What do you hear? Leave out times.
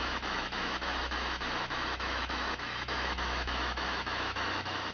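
Spirit box (a radio scanner sweeping rapidly through radio frequencies) giving out loud static hiss, chopped evenly and rapidly as it steps from station to station.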